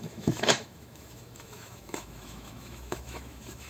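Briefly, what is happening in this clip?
Tarot cards being handled one at a time.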